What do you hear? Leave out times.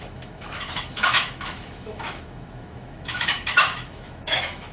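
Plastic cling wrap being peeled and crumpled off takeout food containers, crinkling in irregular bursts, with bowls and dishes clinking on the table.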